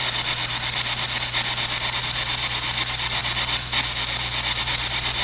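Ghost-hunting spirit box sweeping through radio static, a rapid, even chopping hiss, over a steady low electrical hum.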